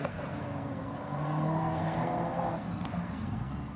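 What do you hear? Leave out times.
Mini Cooper engine revving hard as the car accelerates through an autocross cone course.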